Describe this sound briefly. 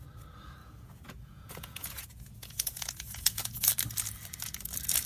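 Foil trading-card pack wrapper being crinkled and torn by hand.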